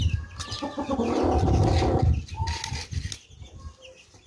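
Chickens clucking, with a loud rustling flurry about a second in. Two sharp clicks follow near three seconds, as the metal seal of a small vaccine vial is pried open.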